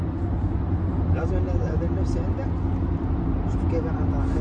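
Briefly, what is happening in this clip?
Road and engine noise inside a Toyota sedan's cabin while driving through a tunnel: a steady low rumble with a faint hum.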